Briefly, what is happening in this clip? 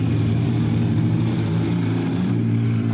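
Minivan engines in a demolition derby running hard as the vans push against each other.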